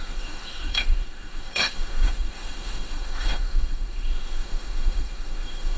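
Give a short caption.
Honey bees buzzing in a steady hum around an opened nuc box, with a few sharp clicks and scrapes as a hive tool pries at the glued-in wooden frames. A steady low rumble sits underneath.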